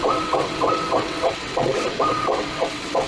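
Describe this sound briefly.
Bambu Lab A1 3D printer's stepper motors whining as the print head zigzags back and forth across the bed at standard speed.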